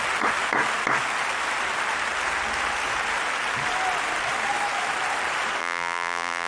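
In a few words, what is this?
hand clapping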